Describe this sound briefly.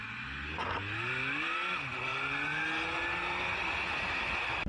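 Motorcycle engine revving and rising through the gears.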